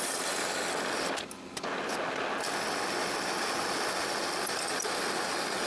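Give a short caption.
Metal lathe spinning a motorcycle brake disc while the cutting tool skims its face: a steady machining noise.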